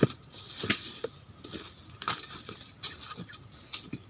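A steady high-pitched insect drone, with scattered crackles and snaps of footsteps on dry palm fronds and leaf litter.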